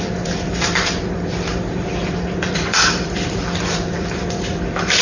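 Latex balloons rubbing and rustling softly in the hands as a smaller balloon is worked inside a larger one, with a sharp click about three seconds in and a couple more faint clicks near the end, over a steady low hum.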